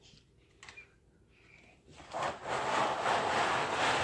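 Plastic laundry basket with a small dog in it being dragged across a hard floor: a steady scraping rub that starts about two seconds in, after a near-silent spell.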